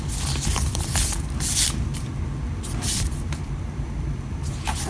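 A hardcover book sliding out of a thin cardboard case and being handled: a few short, soft rustles and scrapes of cardboard and paper.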